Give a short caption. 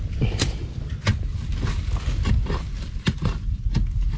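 About a dozen sharp knocks and thuds at irregular intervals.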